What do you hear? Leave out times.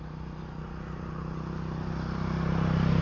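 An engine-driven vehicle passing by.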